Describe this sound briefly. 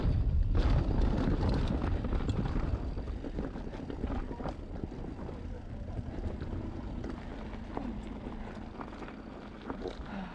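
Mountain bike riding fast down a rocky forest trail: tyres rumbling over dirt, stones and dry leaves, and the bike rattling over the bumps.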